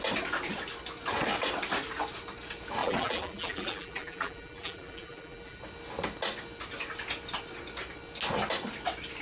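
Irregular clicks, taps and short rustles from hands handling wiring and parts at a motorcycle's front end, a sharper click every second or two.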